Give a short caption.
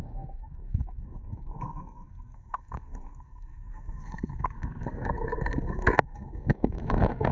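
Underwater sound through an action camera's housing on a shallow reef: a muffled low rumble of moving water with scattered clicks and crackles.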